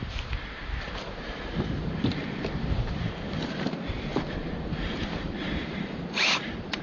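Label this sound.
cordless drill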